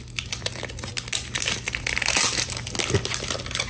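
Foil Pokémon card booster pack wrapper crinkling and tearing as it is opened by hand, in irregular crackles with the loudest about two and a half seconds in.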